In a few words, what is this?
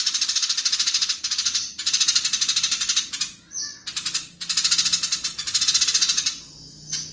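sparrow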